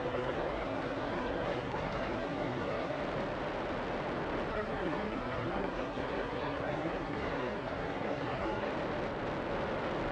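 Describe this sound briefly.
In-flight noise of a radio-controlled ASW 15 model glider heard from its onboard keychain camera: a steady rush of air with a steady mid-pitched hum running under it the whole time.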